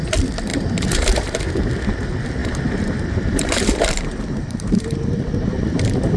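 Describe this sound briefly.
Scooter rolling along a concrete sidewalk: steady low rumble of the wheels on the pavement with some wind on the microphone, broken by a few sharp clacks as it jolts over the slab joints.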